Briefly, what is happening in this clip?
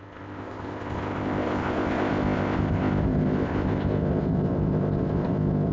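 Safari jeep driving along a dirt track.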